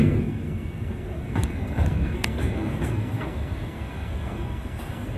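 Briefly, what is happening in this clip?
Container freight train passing close by: a steady low rumble of the wagons rolling.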